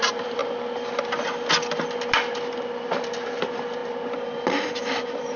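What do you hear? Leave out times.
Handling noises of small 3D-printed plastic parts on the printer's bed: scattered scrapes, rubs and taps.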